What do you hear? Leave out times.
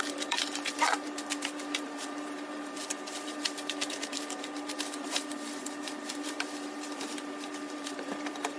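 Sped-up sound of clearing overgrown weeds and vines by hand.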